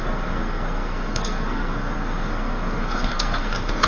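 Computer keyboard typing: a short run of quick keystrokes near the end, after a single click about one and a half seconds in, over a low steady background hum.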